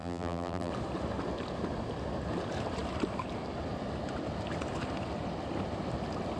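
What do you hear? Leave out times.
Shallow creek water running steadily over the stream bed.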